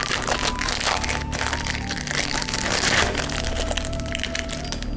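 Plastic wrapper crinkling as a cheese slice is unwrapped, a run of crackles with a louder crinkle about three seconds in.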